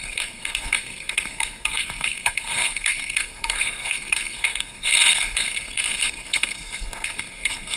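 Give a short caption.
Hockey stick blade tapping a green biscuit (off-ice plastic puck) back and forth on asphalt while stickhandling.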